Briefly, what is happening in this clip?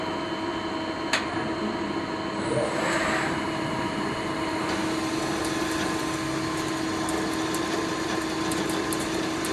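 Knuth Compact 330 CNC inclined-bed lathe turning a metal workpiece.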